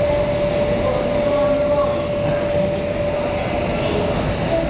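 Indoor skydiving vertical wind tunnel running: a steady rush of air from the fans, with a constant hum-like tone held over it.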